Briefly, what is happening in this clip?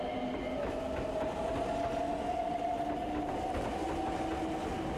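Nagoya Municipal Subway N3000-series train pulling out of the platform. A few wheel clicks over rail joints come first.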